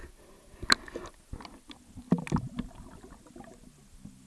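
Water sloshing and splashing close to the microphone, with scattered knocks and clicks, as a small brook trout is let back into the water.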